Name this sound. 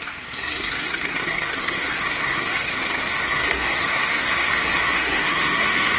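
go-kart engine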